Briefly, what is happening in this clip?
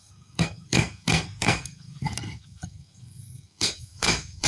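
Claw hammer driving a blunt-tipped nail into a thin strip of wood, in quick sharp blows.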